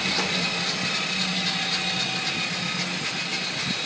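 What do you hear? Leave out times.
Zip Dee Relax 12-volt power awning's electric motor running steadily as the awning extends and its arms lift, a steady motor whine.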